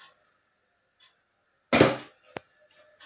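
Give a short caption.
Handling noise from a handheld phone camera: scattered faint clicks and short rustles.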